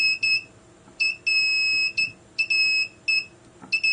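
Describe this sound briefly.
MCL-TECH inductive short-circuit locator beeping in irregular short bursts of one high tone.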